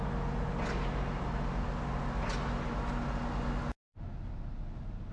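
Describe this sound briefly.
Northstar commuter train's diesel locomotive running with a steady hum.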